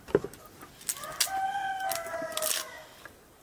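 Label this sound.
rooster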